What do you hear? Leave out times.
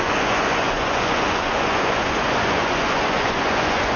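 Whitewater rapids running high, a steady loud rush of water over rocks.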